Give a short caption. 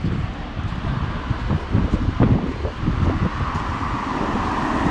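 Wind buffeting the microphone in gusts over street ambience.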